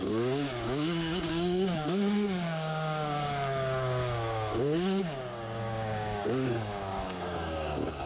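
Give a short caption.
Yamaha YZ65 65cc two-stroke dirt-bike engine heard on board while being ridden, its pitch revving up and dropping back over and over as the rider works the throttle and gears.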